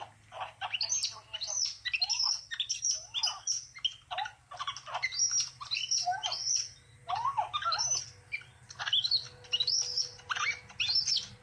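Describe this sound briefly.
Baby capuchin monkey chirping and squeaking in a rapid, unbroken run of short high calls, many sliding up or down in pitch: its excited greeting to its owner.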